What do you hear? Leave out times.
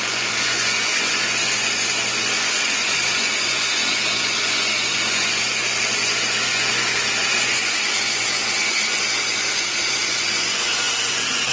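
Small handheld corded electric sander-polisher switching on and running steadily, its pad working over a frosted plastic headlight lens with an even high whir.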